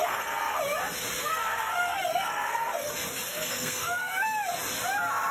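Siberian husky howling in a string of wavering cries that swoop up and down in pitch, over the steady rushing hiss of a pet dryer blowing on it.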